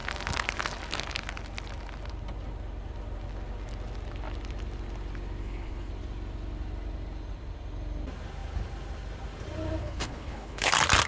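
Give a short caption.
A car tyre rolling slowly over objects and crushing them, over the low hum of the car.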